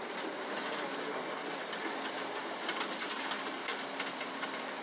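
Small metallic clicks and rattles, busiest about three seconds in, with one sharp click near four seconds, over a faint steady hum.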